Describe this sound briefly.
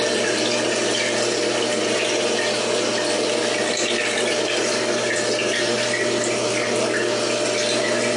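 Steady trickle and bubbling of water in a home reef aquarium's filtration, with a low steady hum and scattered small drips and pops.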